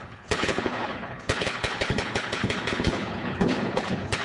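Gunfire from reenactors' blank-loaded rifles and automatic weapons: many sharp shots in quick succession, some in rapid bursts. After a brief lull the shooting resumes about half a second in and keeps going.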